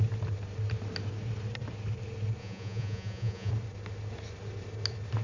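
Steady low hum with a higher faint steady tone above it, and a few scattered faint clicks.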